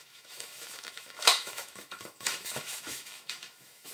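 Inflated latex modelling balloons rubbing and crinkling under the hands as two of them are knotted together, with several short sharp scrapes, the loudest about one and a half seconds in.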